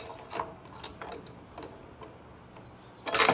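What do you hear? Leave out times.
Scattered clicks and taps of hand tools at work on a truck engine.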